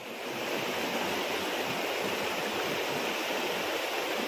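River water rushing steadily over rocks in shallow rapids, a continuous even rush that comes in quickly at the start.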